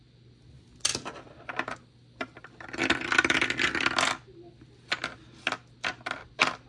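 Dice dropped through a dice tower, clattering for about a second near the middle, with separate light clicks before and after.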